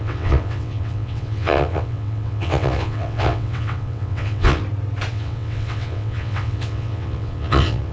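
Kitchen handling noises: a series of separate knocks and clunks as things are moved and set down on the counter, the loudest about one and a half and about four and a half seconds in, over a steady low hum.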